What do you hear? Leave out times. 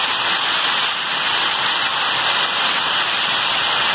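Hailstorm: hail and heavy rain falling on a paved street, a loud, steady hiss.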